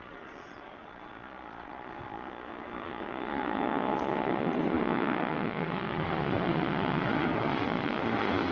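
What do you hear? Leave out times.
Bombardier Global 5000 business jet's twin Rolls-Royce BR710 turbofans at takeoff power as it climbs out and passes low overhead.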